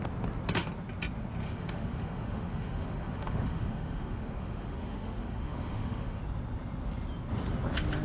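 Steady low outdoor rumble with no drone motors running, broken by a few sharp clicks and knocks about half a second in and again near the end as the landed drone is handled.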